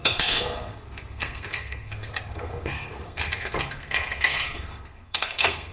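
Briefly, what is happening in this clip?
Aluminium pressure cooker being opened after cooking: a steel spoon clinks against the lid and lifts the whistle weight, letting out several short hisses of leftover steam.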